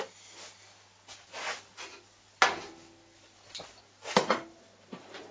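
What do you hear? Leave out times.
Metal clinks and knocks as a lathe chuck is unscrewed by hand from the headstock spindle and handled.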